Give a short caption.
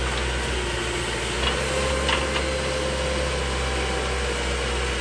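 Backhoe loader's diesel engine running steadily under load while digging, with a higher tone that comes and goes as the arm works.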